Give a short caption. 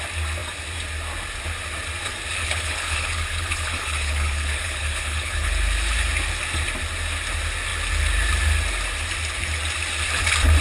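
Jeep Wrangler JK crawling through a rocky creek: a steady low rumble with water splashing and gurgling around the tires. Sharp knocks come a few times.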